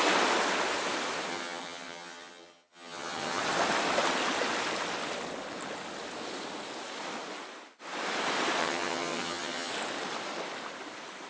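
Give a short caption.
Ocean surf.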